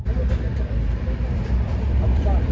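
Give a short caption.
Running noise inside a moving express train coach.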